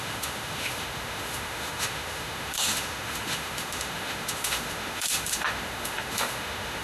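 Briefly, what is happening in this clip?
Dry dead branches being snapped and broken by hand: about ten sharp cracks at irregular intervals, with quieter crackling of twigs between them.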